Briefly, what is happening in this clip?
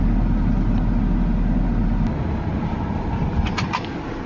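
Steady low rumble of a Ford SUV idling, heard from inside the cabin.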